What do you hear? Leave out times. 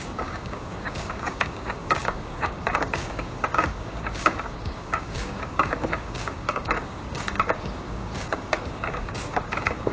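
Irregular light clicks and taps of hands working motorcycle wire connectors and small fittings by hand.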